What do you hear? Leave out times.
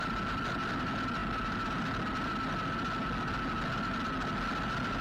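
Stand-up scooter riding fast over asphalt, heard from a camera low on its deck: a loud, steady rumble of tyres and wind with a constant high whine running through it.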